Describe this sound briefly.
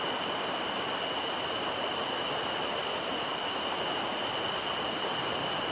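A steady, high-pitched insect trill, with fainter regular chirps above it, over a constant hiss of night background noise.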